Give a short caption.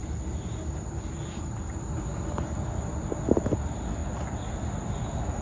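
Evening crickets and other insects chirring steadily, one high continuous trill and a pulsing chirp below it, over a low background rumble.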